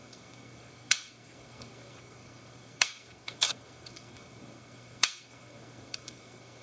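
An unloaded semi-automatic pistol being dry-fired over and over: sharp clicks of the trigger breaking and the action being reset, one every second or two, with a quick cluster of clicks near the end.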